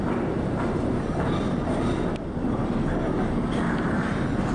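New York City Subway R142 train pulling into an underground station: a loud, steady rumble of steel wheels on rail with rail-joint clacks and a brief high wheel squeal about one and a half seconds in.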